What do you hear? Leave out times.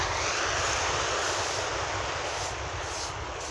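Steady rush of sea wind and surf on the phone's microphone.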